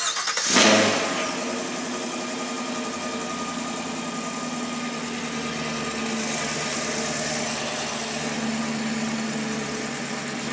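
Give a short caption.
A 2017 Chevrolet Camaro SS's 6.2-litre LT1 V8 starting.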